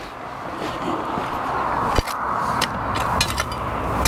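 A car driving past, its rushing tyre-and-engine noise building over about two seconds, holding, then falling away near the end. Scattered light clicks and scrapes from a garden tool working loose soil and stones.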